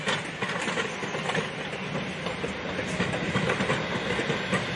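Vintage Southern Pacific passenger coaches rolling past, their wheels clicking steadily over the rail joints.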